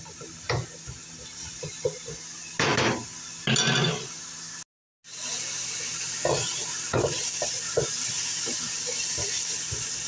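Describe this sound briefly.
Chopped onions frying in olive oil in a stainless steel skillet, sizzling as they begin to soften, while a wooden spoon stirs and scrapes them around the pan with light knocks against the metal.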